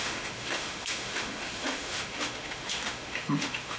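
A person chewing a mouthful of toast and vegetable salad close to the microphone: irregular crisp clicks and crunches, a few each second.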